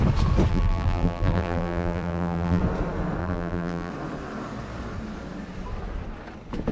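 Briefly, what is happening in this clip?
Wind buffeting an action camera's microphone, with the tyres of an electric mountain bike rumbling over pavement as it is ridden.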